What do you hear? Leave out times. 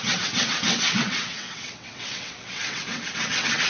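Truck bed floor being hand-sanded with a sanding pad: a steady, scratchy back-and-forth rubbing that stops briefly a few times.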